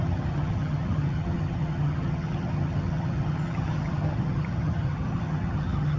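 Steady low mechanical rumble with a low hum in it, even in loudness.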